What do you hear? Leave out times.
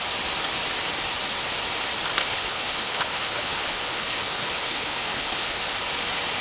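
Steady background hiss, with a few faint clicks as the work is adjusted in a four-jaw lathe chuck with a chuck key.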